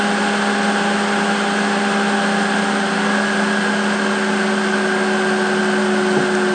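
A steady faint hum over a soft hiss, several tones held level, the higher ones sinking slightly in pitch: background hum of the recording setup.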